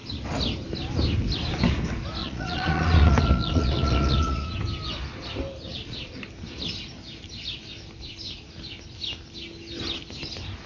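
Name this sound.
birds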